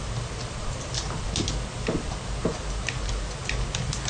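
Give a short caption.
Irregular clicks of a computer keyboard and mouse, spaced unevenly, over a steady low hum.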